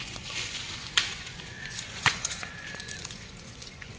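Footsteps on dry fallen leaves: a few faint, scattered crackles, about a second in and again a little after two seconds, over a quiet outdoor background.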